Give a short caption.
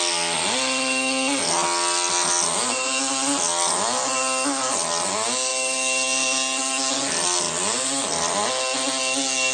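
Pneumatic carving hammer driving a chisel into stone.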